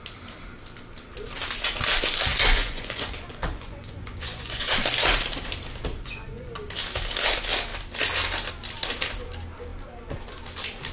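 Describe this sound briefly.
Basketball trading card packs being opened by hand: plastic pack wrappers crinkling and tearing, with light clicks of cards and cardboard being handled.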